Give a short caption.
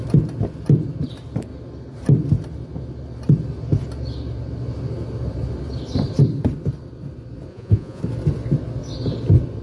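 Club Car golf cart accelerator pedal being pressed and let back up by foot, giving about ten irregular knocks and thumps as it moves and meets its stops. The annoying noise from the pedal potentiometer is no longer there after the fix.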